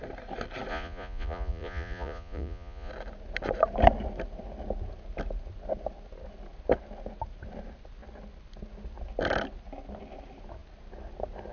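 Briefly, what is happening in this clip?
Muffled underwater sounds of a spearfishing strike, with a low rumble throughout.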